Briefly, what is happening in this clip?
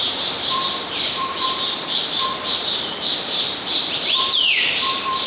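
Small birds chirping and chattering continuously.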